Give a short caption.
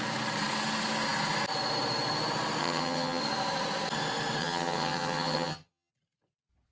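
Cordless jigsaw cutting through a wooden countertop along the sink cut-out line from a drilled pilot hole.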